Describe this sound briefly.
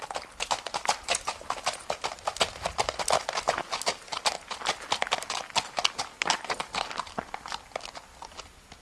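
Hoofbeats of a Missouri Fox Trotter filly on a packed gravel drive, a quick, even clip-clop of her four-beat fox trot.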